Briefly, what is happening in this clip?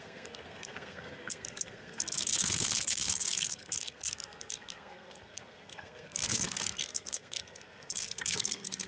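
NIU KQi2 electric scooter riding over rough asphalt.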